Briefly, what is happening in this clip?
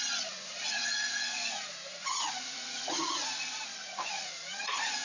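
Micro FPV quadcopter's motors whining, the pitch rising and falling with throttle.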